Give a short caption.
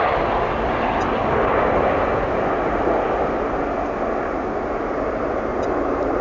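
Airbus A300-600 cargo jet's two turbofan engines on final approach, passing low overhead.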